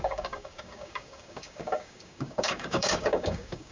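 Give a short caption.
Knocks, taps and clatter of a wooden engine-box cover panel being lifted off and set aside. The sounds come in two flurries of irregular clicks.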